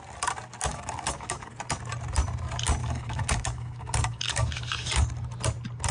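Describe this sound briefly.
Two Beyblade Burst tops spinning and clashing in a plastic stadium.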